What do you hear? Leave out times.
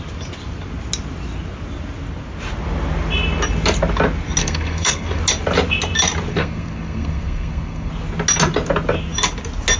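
Small steel pieces clinking, knocking and scraping against a steel anvil and vise as the stainless steel pipe casing is worked off a forge-welded tool-steel billet.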